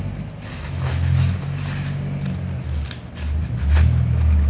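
Paper towel rustling and metal pastry tubes clicking as baked puff-pastry rolls are twisted off their forms, with a few sharp clicks near the end, over a steady low hum.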